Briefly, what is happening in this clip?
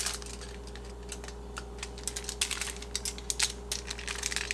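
Aluminium foil and rice paper crinkling and crackling as a spring roll is rolled up by hand, a quick run of small irregular clicks and rustles.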